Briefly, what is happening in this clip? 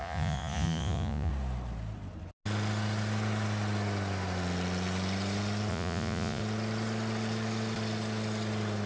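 GAZ-69 off-roader's engine running hard under load as it climbs, its revs sagging and picking back up several times.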